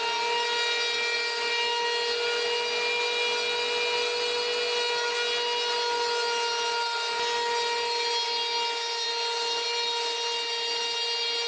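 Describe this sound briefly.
Wood router used as the spindle of a homebuilt CNC router, running at high speed and cutting into a fibreboard panel: a steady high whine with many overtones over a rough cutting hiss.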